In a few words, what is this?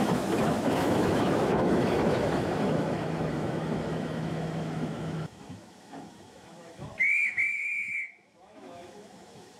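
steam locomotive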